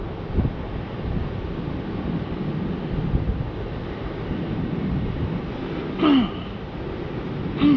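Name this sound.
wind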